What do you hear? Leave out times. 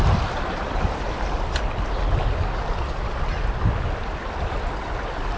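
Shallow creek water running steadily over stones, an even rushing hiss.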